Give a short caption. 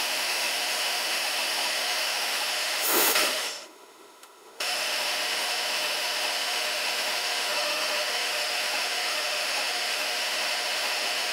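Milling machine spindle running steadily with a small drill bit cutting holes into a metal casting, making a steady whine with a cutting hiss.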